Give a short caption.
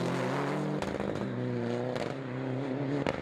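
Rally cars driving flat out one after another, engines revving up and falling back through the gear changes, with tyres skidding.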